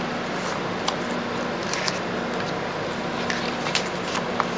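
Pages of a glossy album photo book being turned by hand: a few brief, faint paper flicks and rustles over a steady background hum.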